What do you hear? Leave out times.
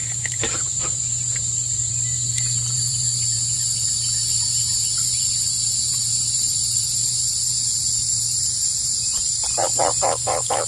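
Steady, high-pitched chorus of crickets and other insects over a low steady hum, with a few faint clicks.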